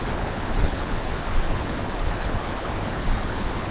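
Outdoor ambience of steady wind noise and rustling, with four short, high chirps from a small bird spread through it.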